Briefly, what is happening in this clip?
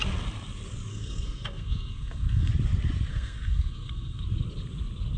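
Uneven low rumble of wind on the microphone as a kayak moves across open water.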